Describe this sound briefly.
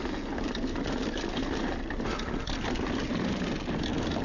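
Mountain bike ridden along a dirt forest singletrack.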